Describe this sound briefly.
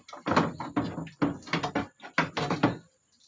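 Toyota Kijang radiator being worked loose and lifted from its mounts: an irregular run of knocks, clunks and scrapes as it is shifted against the surrounding parts.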